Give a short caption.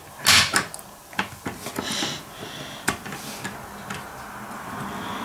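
Plastic K'nex pieces clicking and knocking against a wooden table as they are pressed into place, a handful of sharp clicks spaced irregularly.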